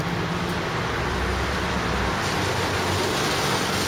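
A car approaching on a rain-wet road, its tyre hiss growing steadily louder. Under it is a low rumble that drops away a little past halfway.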